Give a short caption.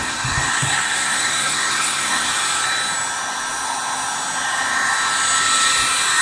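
Handheld electric heat gun blowing steadily.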